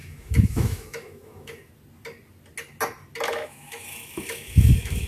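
Japy Frères pendulum wall clock movement ticking, with a few low thumps from hands handling the clock while its minute hand is turned forward to the quarter.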